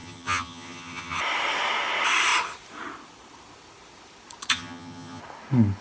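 A long drag on a dripping-atomizer vape: the air drawn through the atomizer gives a steady airy hiss for about a second and a half, then the vapour is blown out. A few light clicks follow, and near the end there is a short low falling hum.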